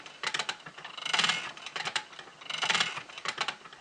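Wooden treadle spinning wheel turning, its drive wheel and flyer giving a rhythmic whir with clicks, swelling about every second and a half with each turn of the treadle.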